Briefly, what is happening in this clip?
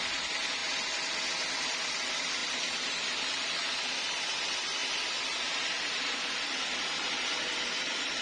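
Band sawmill running steadily as its blade cuts lengthwise through an old teak log, a continuous even hiss.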